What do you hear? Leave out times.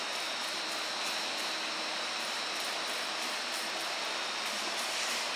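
Steady loud hiss of brewery room noise, with scattered metal clicks and clinks as a braided hose is fitted to a fermenter's cone valve with a stainless tri-clamp.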